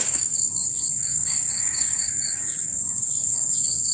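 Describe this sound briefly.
Insects calling: one holds a steady high-pitched drone, while another gives a pulsing chirp in short runs that keep repeating. There are a few brief clicks and rustles.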